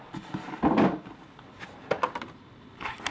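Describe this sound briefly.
Cardboard box and paper packaging being handled.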